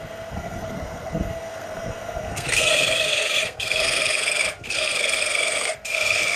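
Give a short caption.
Hand-held steel turning tool cutting into a large wooden blank spinning on a wood lathe.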